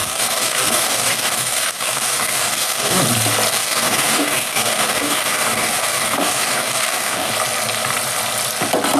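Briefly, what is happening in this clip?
Sliced onions sizzling as they fry in hot oil in a pressure cooker, stirred with a spatula that clicks and scrapes against the pot every so often. The sizzle slowly dies down as the onions fry.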